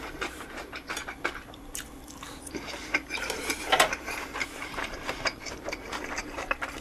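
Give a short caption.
Mouth sounds of chewing, with small wet clicks.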